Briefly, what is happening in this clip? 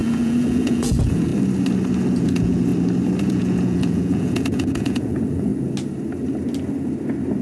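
Jeep engine running and revving, its pitch stepping and gliding up and down.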